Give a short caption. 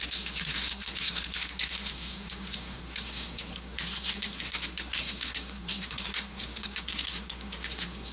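Typing on a computer keyboard: an irregular run of quick key clicks, over a faint steady low hum.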